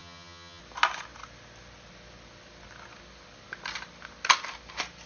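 A few sharp clicks and clinks from a telescopic fishing rod being handled: its metal-ringed sections knocking together and the rubber end cap being fitted over them. There is one loud click about a second in, then a cluster of clinks near the end, the loudest about four and a half seconds in.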